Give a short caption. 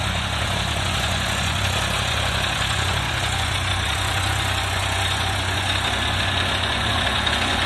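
Massey Ferguson 7250 DI tractor's three-cylinder diesel engine running steadily under load as it pulls a field implement through ploughed soil.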